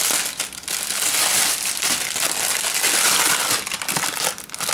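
A plastic postal packet crinkling as it is pulled open by hand, an irregular run of crackles and rustles.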